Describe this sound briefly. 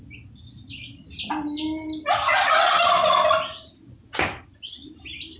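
Turkey poults peeping with short, high calls, with two sharp taps.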